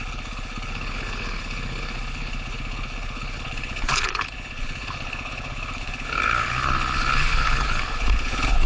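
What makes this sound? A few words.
dirt bike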